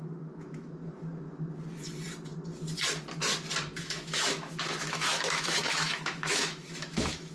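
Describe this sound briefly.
A tube of refrigerated biscuit dough being opened.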